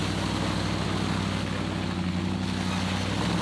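Engine of a modified off-road 4x4 running hard, a loud steady drone, as it churns up a muddy track; it cuts off suddenly near the end.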